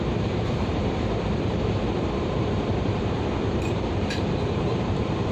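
Steady rumbling noise of a ship at sea, its engines droning under wind on the microphone. A couple of faint clinks sound about three and a half seconds in.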